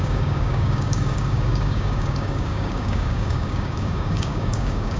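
Meltwater from thawing snow dripping off a corrugated metal awning: scattered, irregular drips over a steady low rumble.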